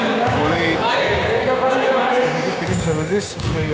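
A basketball bouncing a few times on a wooden court in a large indoor hall, with players' voices calling out over it.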